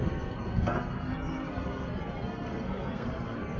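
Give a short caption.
Busy city street traffic: a steady low rumble of passing vehicles, with wind buffeting the microphone.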